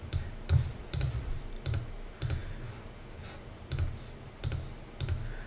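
Computer mouse button clicked about ten times at an uneven pace, each sharp click with a dull low knock beneath it.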